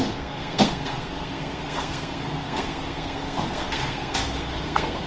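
Steady kitchen background hum and hiss with a few light clicks and taps.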